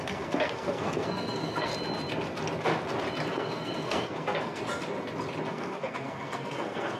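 Breaded bread rolls deep-frying in hot oil: a steady dense sizzle and crackle with scattered sharper pops, and a louder knock near the end.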